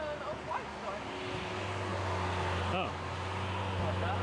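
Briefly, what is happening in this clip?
A Lamborghini Aventador SVJ's V12 engine running with a steady low rumble as the car rolls slowly past at low revs. Voices of people talking come and go over it.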